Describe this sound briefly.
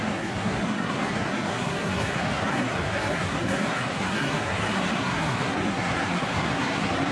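Freight cars of a passing train rolling by: a steady rumble and rattle of steel wheels on the rails.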